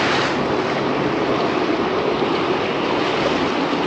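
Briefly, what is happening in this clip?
Steady rushing noise of flowing river water, with some wind on the microphone.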